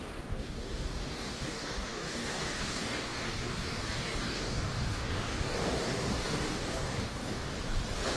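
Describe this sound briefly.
Ocean surf washing against the rocks below, with wind buffeting the microphone.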